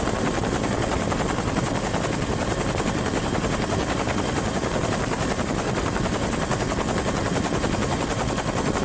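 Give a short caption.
Helicopter rotor and engine heard from on board, a rapid, even beating with a steady high whine over it.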